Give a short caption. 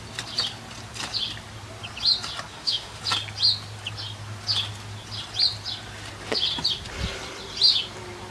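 Muscovy ducklings peeping.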